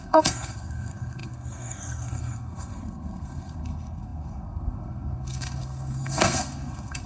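Golf club striking a ball off leaf-strewn, rocky ground in the rough: one sharp crack about six seconds in, the loudest sound. Two lighter clicks come near the start.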